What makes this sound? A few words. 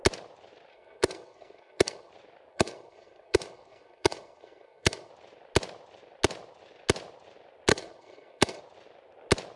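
rifle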